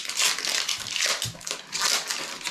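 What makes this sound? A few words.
foil wrapper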